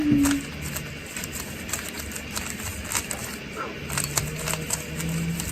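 Plastic Rubik's cube clicking faintly as its layers are twisted in quick, irregular turns. A short low hum of a voice rises at the start, and another is held for about a second and a half near the end.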